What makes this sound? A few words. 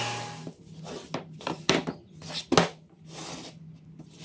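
miter saw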